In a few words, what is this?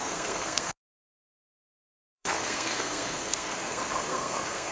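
shore ambience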